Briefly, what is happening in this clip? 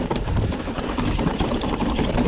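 Mountain bike riding at speed: knobby tyres rolling over a dirt and gravel trail, with wind rushing over the camera microphone.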